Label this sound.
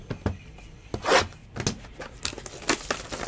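foil wrapper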